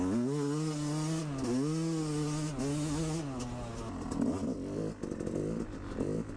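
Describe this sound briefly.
Yamaha dirt bike engine revving up and down again and again as the throttle is opened and closed through the turns of a trail. Wind rushes over a helmet-mounted microphone, with scattered clattering.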